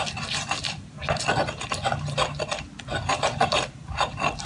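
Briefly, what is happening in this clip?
Stone pestle (ulekan) grinding chilli sambal paste in a stone mortar (cobek).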